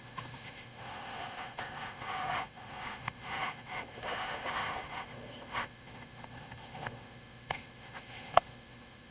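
Hamsters scrabbling and scratching about on a plastic toy fire truck: rustling, strongest in the first half, with scattered light clicks and one sharper click near the end, over a steady low hum.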